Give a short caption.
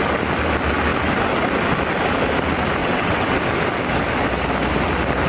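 Heavy rain pouring onto a road and the vegetation beside it, a steady, dense hiss, with a low rumble underneath from a bus and car approaching on the wet road.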